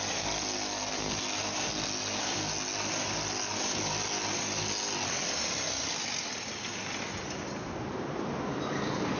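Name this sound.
windshield cutting tool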